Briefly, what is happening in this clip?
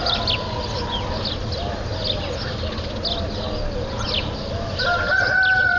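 Outdoor birdsong: small birds chirping busily throughout.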